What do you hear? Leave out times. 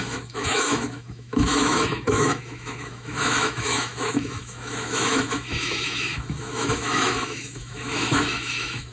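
Hands kneading and pressing semolina-and-egg pasta dough on a floured wooden board.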